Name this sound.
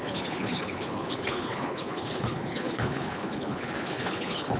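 birds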